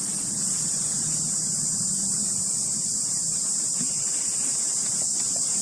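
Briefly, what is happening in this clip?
Insects droning steadily, a continuous high buzz with no break in its rhythm.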